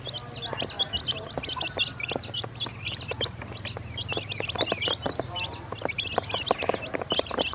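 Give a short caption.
A brood of baby chicks peeping nonstop, many short high chirps overlapping, with a patter of small taps as their beaks peck feed off a plastic basin.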